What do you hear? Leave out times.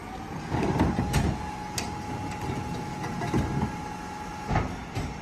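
McNeilus rear-loader garbage truck on a Mack TE chassis: the diesel engine idles amid scattered knocks and bangs of containers.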